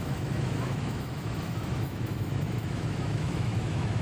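Steady low rumble of a CC201 diesel-electric locomotive's engine working under load as it approaches, mixed with motorbike engines close by.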